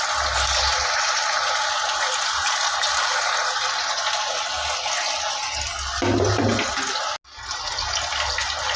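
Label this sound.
frying oil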